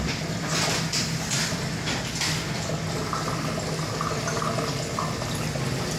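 Water running and splashing in a large reef aquarium's circulation and overflow, over a steady low pump hum, with a few short sharp noises between a half and two and a half seconds in.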